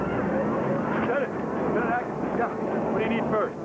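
Indistinct, overlapping voices over a steady, noisy background rumble, with no single clear speaker.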